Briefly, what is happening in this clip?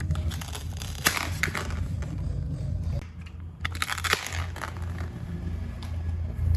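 Wooden toy knife cutting plastic toy vegetables held together with hook-and-loop fastener.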